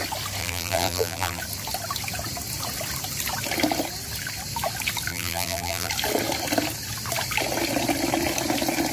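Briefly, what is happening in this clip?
Tap water running and splashing into a plastic basin of water while vegetables are rubbed and rinsed by hand under the stream.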